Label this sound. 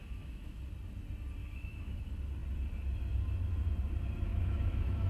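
freight train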